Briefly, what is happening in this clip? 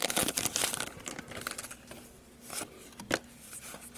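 Foil wrapper of a Pokémon trading card booster pack crinkled and torn open by hand.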